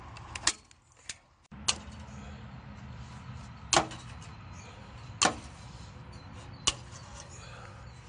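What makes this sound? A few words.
hand tool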